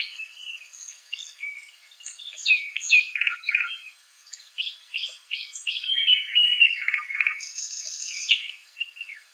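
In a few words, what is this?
songbird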